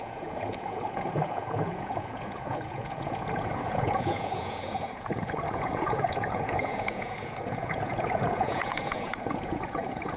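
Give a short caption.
Underwater sound heard through a GoPro's waterproof housing: a steady muffled water rumble.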